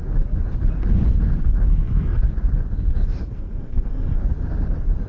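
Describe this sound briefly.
Strong wind buffeting the microphone: a loud, uneven low rumble throughout.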